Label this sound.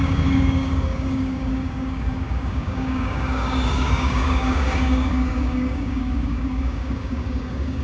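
freight train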